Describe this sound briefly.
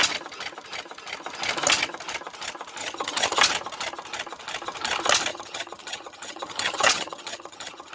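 1914 International Harvester Famous 1 hp hopper-cooled hit-and-miss engine running.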